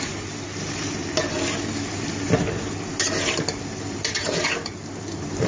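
Chicken pieces and spice masala frying in hot oil in a metal pot, sizzling steadily while a metal spatula stirs and scrapes through them in repeated strokes.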